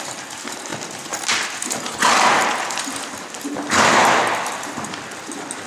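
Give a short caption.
Hoofbeats of a ridden horse moving over arena sand, soft and irregular.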